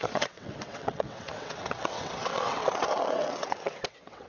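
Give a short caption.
Skateboard wheels rolling on rough concrete, with several sharp wooden clacks from the tail popping and the board landing.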